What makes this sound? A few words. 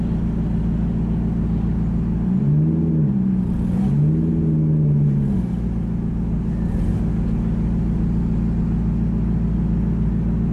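car engine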